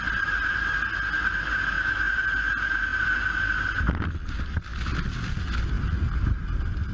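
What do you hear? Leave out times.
Twin propeller engines of a small plane running with a steady high drone as it flies low over a river.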